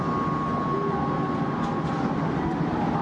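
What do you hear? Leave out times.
Steady din on a railway platform around a JR West 221 series electric train, with a low hum.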